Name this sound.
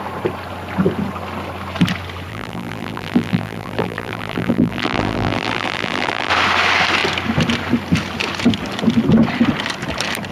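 splash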